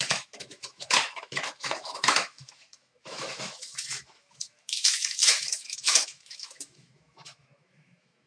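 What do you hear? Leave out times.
Plastic wrap and trading-card pack wrappers crinkling and tearing as a hobby box is opened and its packs pulled out and ripped open.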